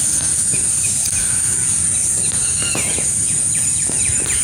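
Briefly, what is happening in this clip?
A steady, high-pitched drone of insects such as crickets, with a few short bird chirps scattered through it and occasional faint clicks.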